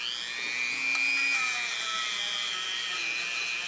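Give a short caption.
Dremel rotary tool with a small carbon-steel wire brush whining at high speed as it scrubs grime out of an engine valve cover.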